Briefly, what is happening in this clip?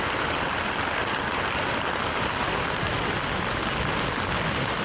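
Steady rushing water noise, continuous and even.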